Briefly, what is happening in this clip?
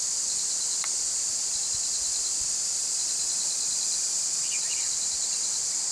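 Steady high-pitched chorus of insects with a pulsing edge.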